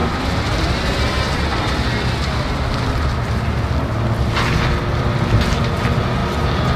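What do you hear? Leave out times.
Wheel loader's diesel engine running steadily, with a few sharp knocks along the way.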